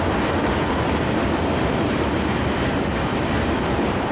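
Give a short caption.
Tail end of a long CN freight train, its covered hopper cars rolling on the rails: a steady noise of steel wheels on track.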